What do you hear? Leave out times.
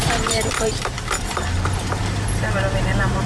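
Car interior while driving.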